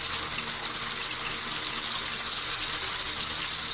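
Onion slices sizzling in hot oil in a wok: a steady hiss with faint scattered crackles.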